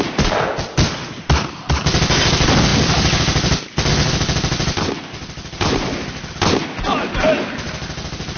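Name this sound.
gunfire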